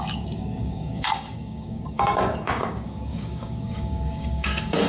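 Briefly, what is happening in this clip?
Stainless steel milk pitcher and small espresso glass handled on a stone countertop: a scatter of sharp clinks and knocks.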